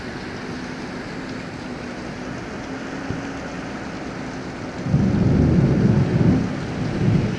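Heavy rain pouring steadily on the street. About five seconds in, a loud, low rumble of thunder begins and rolls on.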